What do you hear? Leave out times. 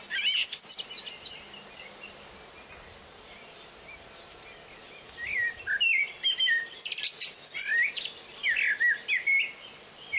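Songbirds singing in short phrases of chirping notes, several of them ending in a fast high trill, with quiet pauses between the phrases.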